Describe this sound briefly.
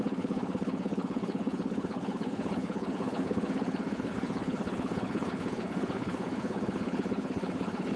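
Helicopter engine and rotor noise heard from inside the cabin with the side door open, a steady drone in flight.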